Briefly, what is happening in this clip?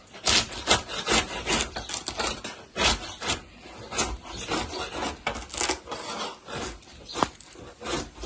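Hand scraping and rubbing against the inside of a clay tandir oven.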